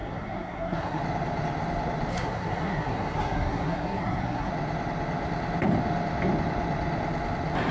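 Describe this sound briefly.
Heavy truck's diesel engine idling steadily.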